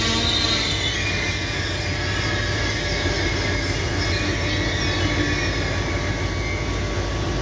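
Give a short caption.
ETR 700 electric high-speed train moving through the station.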